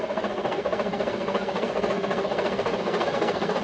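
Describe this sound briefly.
Narrow-gauge steam locomotive working a passenger train past at close range: fast steady chuffing with wheel and rod clatter, growing louder as it nears, with a thin high tone coming and going.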